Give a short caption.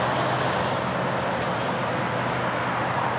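Road traffic with semi-trucks and cars driving past: steady engine and tyre noise.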